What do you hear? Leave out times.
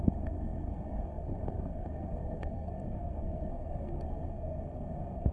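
Steady rush of a flooded arroyo running fast in a rainstorm, over a low rumble.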